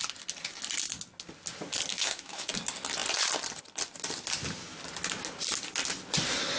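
A 2015-16 Upper Deck SP Authentic hockey card pack being torn open by hand, its wrapper crinkling and rustling in irregular bursts.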